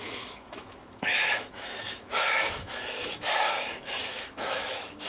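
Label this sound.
breathing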